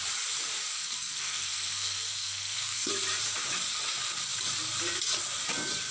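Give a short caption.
Chicken pieces sizzling in hot oil in an iron kadai while a metal spoon stirs them, scraping against the pan again and again.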